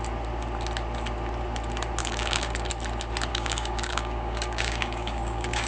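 Small metal screws, nuts and washers clicking and rattling in a clear plastic bag as it is handled, with plastic wrapping crinkling, over a steady low hum.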